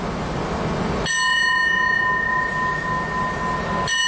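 An arriving diesel railcar rumbles, then its horn sounds one long, steady, loud blast beginning about a second in.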